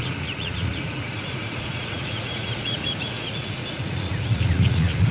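Several birds singing in the early morning: a short high note repeats about once a second over a busier chatter of calls. A low rumble runs underneath and swells about four and a half seconds in.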